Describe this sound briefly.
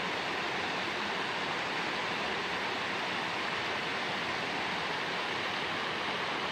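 Water of a waterfall rushing and splashing down a rocky cascade, a steady even hiss.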